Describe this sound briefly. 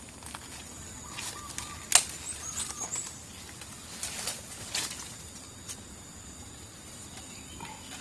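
Intermittent splashing and sloshing of shallow river water, with rustling and small knocks, as someone wades at the bank and works a bamboo fishing pole into the mud. The sounds come in short scattered bursts.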